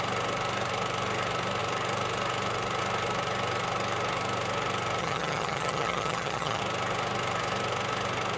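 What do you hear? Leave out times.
A steady mechanical drone with a low hum and a higher whine, unchanging throughout, with no gunshots or blasts standing out.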